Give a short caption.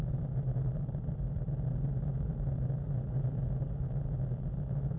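Steady rush of wind buffeting a bicycle-mounted camera's microphone on a fast downhill ride, mixed with low rumble of tyres on asphalt.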